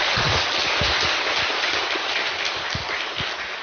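Audience applauding in a hall, a dense even clatter of clapping that slowly dies away.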